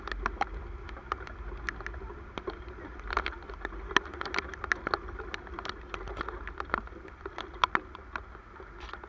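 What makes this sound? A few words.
rain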